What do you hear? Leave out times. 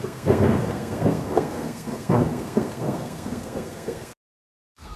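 Thunder rolling over steady rain.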